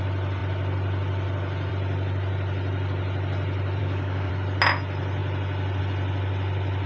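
A steady low hum runs throughout. About four and a half seconds in comes a single sharp clink: a ceramic bowl tapping the rim of the metal cooking pan.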